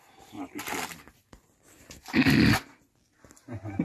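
A dog making two short vocal sounds, a faint one about a second in and a louder one about halfway through.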